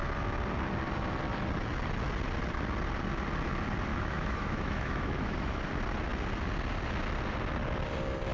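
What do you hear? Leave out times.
Steady wind rush at highway speed over a 2023 Yamaha R1 sport bike, with the engine running underneath at cruising revs.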